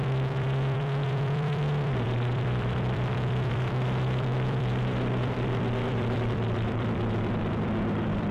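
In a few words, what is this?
motorcycle engine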